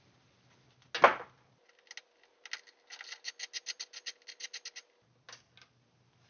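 A single loud clunk about half a second in. Then a socket ratchet clicks rapidly, about eight clicks a second, for about three seconds as it is worked on a 10 mm headlight mounting bolt.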